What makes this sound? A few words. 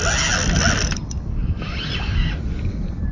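fishing reel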